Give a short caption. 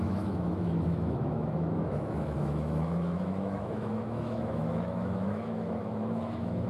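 Dakar race trucks, Tatras among them, and a rally pickup driven hard around a track: their diesel engines rev up and drop back over and over through gear changes.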